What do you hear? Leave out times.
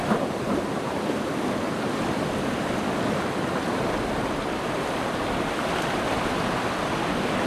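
Ocean surf: waves breaking and washing in a continuous rush of noise that slowly swells and eases.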